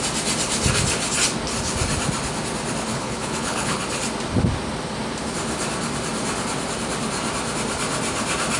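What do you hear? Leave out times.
A 2H graphite pencil shading across drawing paper in long broad back-and-forth strokes, a steady scratchy rubbing that breaks off briefly a few times as the pencil lifts.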